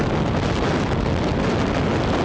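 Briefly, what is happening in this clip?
Radio-controlled model airplane in flight, heard from its onboard camera: heavy, steady wind rush on the microphone over the drone of the spinning propeller.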